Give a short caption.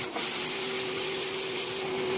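Pressure washer running, a steady motor hum with water hissing from the wand as it sprays inside a plastic washing machine tub. It stops and restarts several times as the trigger is let go.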